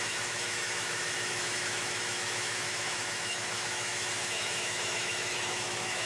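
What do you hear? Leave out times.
Belt grinder running steadily while a hardened steel adze blade is held against the belt at the contact wheel, grinding the bevel in the finish-grinding stage after heat treatment.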